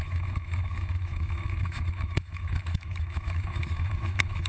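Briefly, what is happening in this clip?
Steady low rumble of wind buffeting and motion noise on a camera microphone moving fast along a forest trail.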